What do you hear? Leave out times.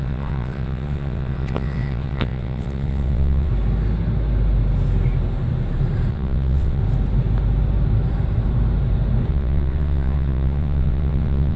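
Car cabin noise while driving slowly.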